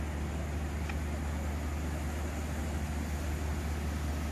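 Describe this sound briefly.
Steady low drone of fire engines running at a working fire, with an even hiss over it.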